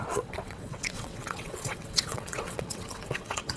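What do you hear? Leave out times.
A person eating creamy pollock roe (myeongran) cream pasta: steady chewing with wet mouth sounds and many small irregular clicks.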